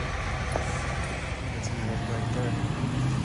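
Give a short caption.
A Ford Escape SUV pulling up close by.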